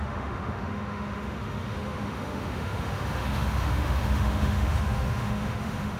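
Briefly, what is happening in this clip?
Loaded lorries driving past on a highway.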